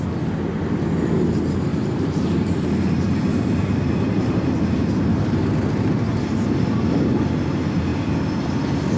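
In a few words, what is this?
diesel locomotive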